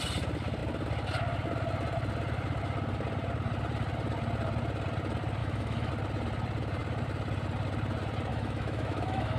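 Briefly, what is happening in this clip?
Homemade circular sawmill running, its engine droning steadily while the blade rips lengthwise through a log with a high hissing whine.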